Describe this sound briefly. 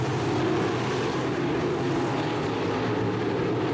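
A pack of dirt modified race cars running flat out around a dirt oval: a loud, continuous blend of V8 engines, the engine notes rising and falling as the cars pass through the turns and down the straights.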